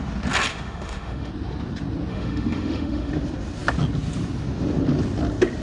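Steady low background rumble with a few brief rustles and soft knocks, one shortly after the start, one about four seconds in and one near the end.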